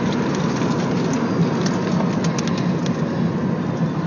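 Tesla Roadster 2.0 electric sports car driving, heard from inside its cabin: steady road and tyre noise with a faint, even motor whine and scattered light ticks.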